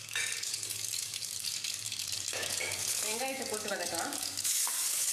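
Hot oil sizzling in a stainless steel pot as the seasoning fries. The sizzle grows louder about four and a half seconds in, as chopped onions are tipped into the pot.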